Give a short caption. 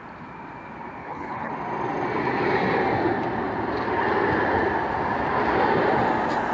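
Road traffic: vehicles passing one after another.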